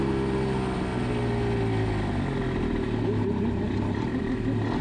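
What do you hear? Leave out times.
Moped's Polini 50cc two-stroke engine running hard on a top-speed run.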